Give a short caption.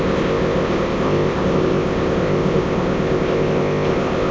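Freight train of steel-coil wagons rolling slowly past.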